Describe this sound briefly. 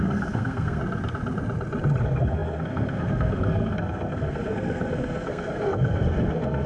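An engine running steadily, heard underwater as a muffled rumble with an even, rapid pulse, most likely the motor that feeds air to the compressor diver or the boat above.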